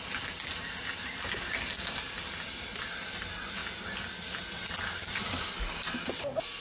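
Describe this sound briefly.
K'nex ball machine running: a steady mechanical whir with many sharp clicks and clacks as plastic balls are lifted and run down the tracks.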